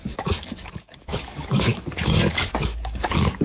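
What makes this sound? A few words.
dog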